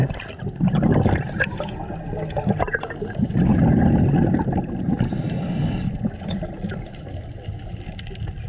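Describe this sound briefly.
Scuba diver breathing underwater through a regulator. Each breath in is a short hiss, and each breath out is a longer low rumble of bubbles.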